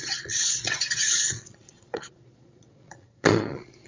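Plastic pump cap of a Chapin Tri-Lock sprayer being twisted in the tank neck: a rasping rub of plastic on plastic for about the first second and a half, then a small click and, near the end, a sharp knock.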